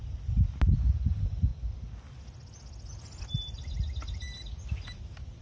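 Open-field ambience: a low rumble and bumps of wind on the microphone, a single sharp click about half a second in, and a high, rapid chirping trill in the middle.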